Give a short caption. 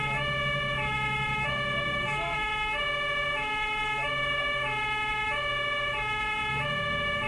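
German two-tone fire-engine siren (Martinshorn) alternating steadily between two pitches, with a truck's diesel engine running loudly underneath.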